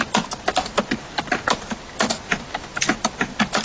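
Computer keyboard being typed on: irregular quick clicks of the keys, several a second, some struck harder than others.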